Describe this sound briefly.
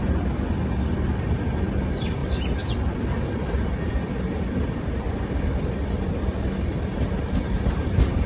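Moving express passenger train heard from its open coach door.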